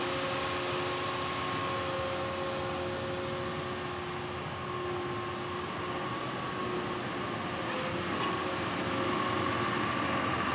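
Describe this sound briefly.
Cat 324E excavator running steadily, its engine and hydraulics giving a whine of several held tones.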